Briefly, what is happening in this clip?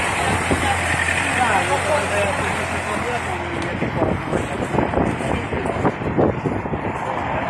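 A car moving slowly past close by on a wet street.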